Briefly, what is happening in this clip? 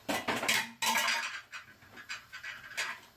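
Soaked rice swishing out of a plastic colander into a pot.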